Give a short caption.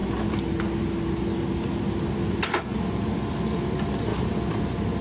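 Mack LE rear-loader garbage truck running with its packer compacting a tree trunk in the hopper.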